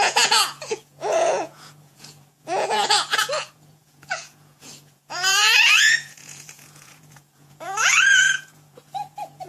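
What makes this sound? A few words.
baby laughter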